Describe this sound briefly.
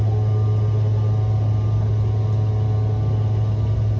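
Cabin noise of a CRJ-550 regional jet on its takeoff run and lift-off: its rear-mounted turbofan engines at takeoff thrust give a loud, steady drone with a strong low hum and several steady higher tones.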